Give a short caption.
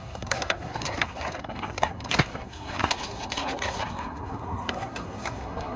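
Car door being opened and someone climbing into the driver's seat: a string of sharp clicks and knocks from the door latch and handling.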